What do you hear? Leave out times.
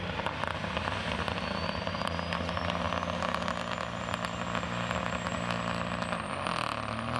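Turbo-diesel engine of a Pro Stock pulling semi truck running steadily at low revs as it takes up the load of the sled, with a thin turbocharger whistle rising slowly in pitch.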